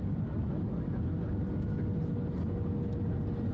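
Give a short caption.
Cabin noise inside an Airbus A320 on final approach with flaps extended: a steady rush of engine and airflow noise, with a faint steady whine.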